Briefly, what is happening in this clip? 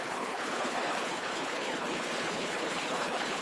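Subway train running, a steady loud rushing noise with a faint steady hum in it.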